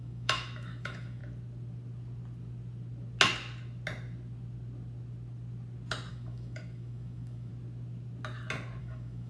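A metal spoon clinks against a ceramic bowl and a glass baking dish as cobbler is scooped and served: about eight short clinks, often in pairs, the loudest about three and a half seconds in. A steady low hum runs underneath.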